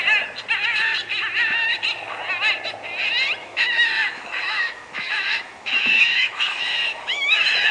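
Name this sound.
coyote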